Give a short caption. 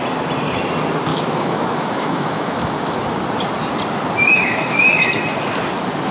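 Puppies scuffling on grass.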